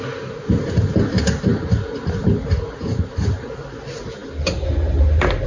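Light, irregular metal clicks and taps of a hand screwdriver working the screws of a rusty antique cast-iron iron's handle bracket. Near the end there is a low rumble and two sharper knocks as the metal parts are handled.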